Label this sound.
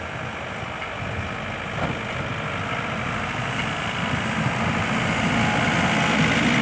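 snowplow truck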